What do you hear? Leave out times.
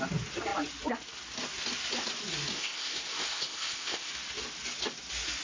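Water spinach (kangkung) sizzling as it stir-fries in a metal wok over a gas flame, with short knocks of the stirring spatula against the wok.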